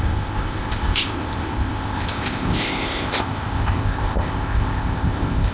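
Steady, fluctuating rumble of wind buffeting the microphone, with road noise, during a bicycle ride.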